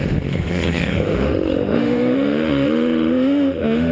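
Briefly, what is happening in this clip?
Motocross dirt bike engine revving hard.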